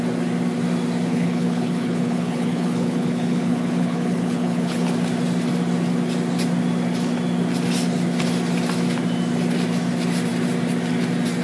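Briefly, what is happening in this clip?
Steady low hum with several fixed pitches, like a running fan or appliance.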